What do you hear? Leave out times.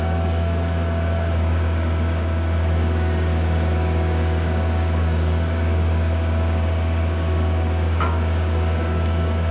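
Skid steer engine running steadily, working an inverted hydraulic wood splitter.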